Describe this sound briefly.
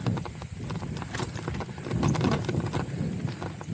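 Chromag hardtail mountain bike rolling fast down a rocky dirt singletrack: tyres rumbling over dirt and rocks, with a constant clatter of knocks and rattles from the bike over the rough ground.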